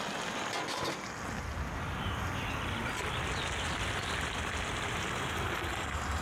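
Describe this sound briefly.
Salmon fillets sizzling in butter on a hot propane skottle pan: a steady hiss with many small crackles and pops.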